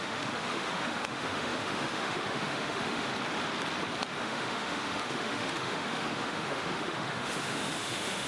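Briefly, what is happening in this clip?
New York strip steaks sizzling in a cast iron skillet over a campfire.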